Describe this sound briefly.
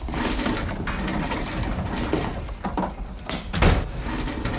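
Television drama soundtrack with no dialogue: a steady low drone under scattered knocks and rustles.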